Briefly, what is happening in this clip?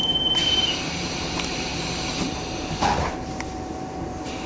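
Taiwan Railway EMU700 electric commuter train standing at a station platform, its on-board equipment humming steadily.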